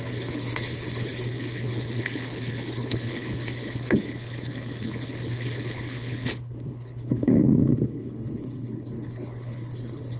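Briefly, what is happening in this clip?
Playback of a recording from a microphone lowered into a 58 m borehole: a steady rushing noise with a constant low hum and a faint high whine, broken by scattered clicks and knocks.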